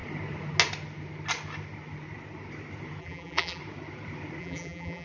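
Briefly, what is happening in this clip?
Small plastic paint jars clicking against a hard glossy table as they are handled and set down.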